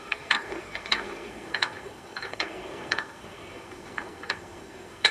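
Lathe tailstock quill being wound in by its handwheel: quiet, irregular light metallic clicks, several a second at first and thinning out, with one sharper click near the end.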